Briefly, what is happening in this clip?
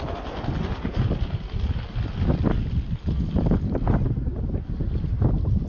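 Wind buffeting the camera's microphone in uneven gusts, a low rumble rising and falling throughout, over the general noise of a busy city street.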